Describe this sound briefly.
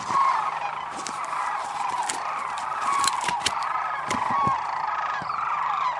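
A large flock of sandhill cranes calling all at once, a dense, unbroken chorus of overlapping calls.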